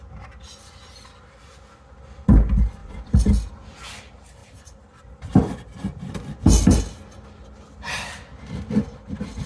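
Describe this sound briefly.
Workbench handling noises: a run of light clicks and rattles.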